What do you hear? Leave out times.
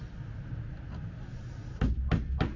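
Small nails being hammered into a thin fibreboard panel on a chipboard drawer box.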